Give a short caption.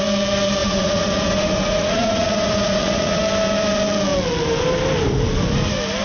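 Eachine X220 Wizard quadcopter's brushless motors and propellers whining in flight, heard from the onboard camera.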